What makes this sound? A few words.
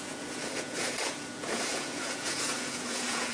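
paper towel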